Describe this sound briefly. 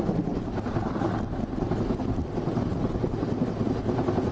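Search-and-rescue helicopter hovering overhead, its rotors and turbine running steadily with a rapid, even rotor beat.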